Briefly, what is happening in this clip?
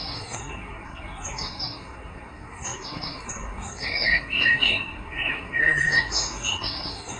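Small songbirds chirping and singing.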